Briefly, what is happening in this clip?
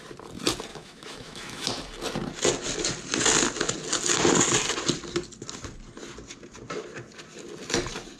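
Cardboard shipping box being opened by hand: packing tape and cardboard ripped and torn in irregular bursts.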